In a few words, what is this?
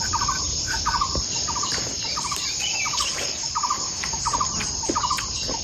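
insects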